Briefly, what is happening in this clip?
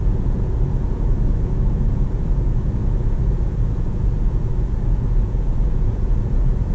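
Steady low cabin rumble of a Jeep Compass 1.5 e-Hybrid cruising at about 80 km/h, heard from inside the car: tyre and road noise mixed with the engine, even throughout.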